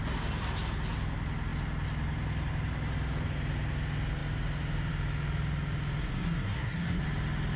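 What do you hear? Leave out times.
Diesel engines of parked semi trucks idling, a steady drone.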